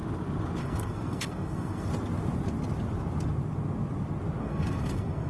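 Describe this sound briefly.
Steady in-cabin running noise of a car driving at road speed, a low rumble of engine and tyres on the road, with a few faint light ticks.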